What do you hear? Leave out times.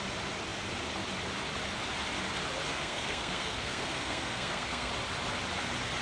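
Water from a row of fountain jets splashing in a steady, even hiss, with faint voices murmuring underneath.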